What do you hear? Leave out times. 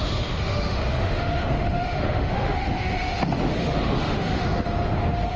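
Go-kart motor running at speed, its pitch rising and falling a little as it accelerates and lifts, over a steady low rumble.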